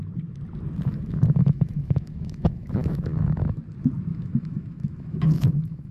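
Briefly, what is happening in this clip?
Underwater ambience recorded by a submerged camera.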